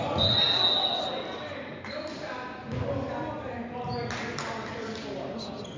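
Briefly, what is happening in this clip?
A basketball bouncing on the hardwood floor of a school gym, with players' and spectators' voices echoing through the large hall.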